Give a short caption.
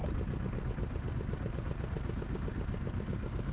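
An engine running steadily at idle, with a couple of sharp clicks over it.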